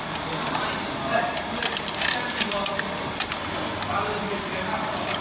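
Short plastic clicks and taps as a print head is handled and seated down into the printer's carriage, mostly in a cluster from about one and a half to three and a half seconds in, over a steady background hum.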